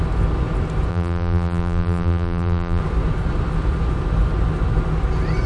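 Airbus A319 cabin noise while taxiing: a steady low rumble from the engines and the rolling airframe, with faint steady whine tones above it.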